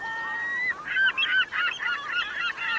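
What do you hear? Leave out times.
Gulls calling over and over in many short, overlapping cries, over a steady wash of surf.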